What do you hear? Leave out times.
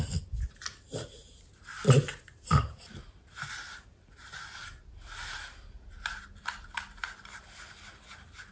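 Short, scratchy strokes of a grooming brush over a French bulldog's short coat, coming fast and irregularly.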